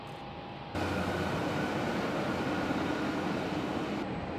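Steady engine noise on an airport apron, a rumble with hiss and a few steady tones. It jumps sharply louder about half a second in and drops back near the end.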